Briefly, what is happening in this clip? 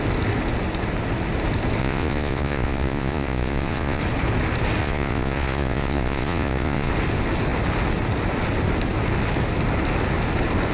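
Wind rushing over the microphone of a bicycle-mounted camera while riding, a steady noisy rumble.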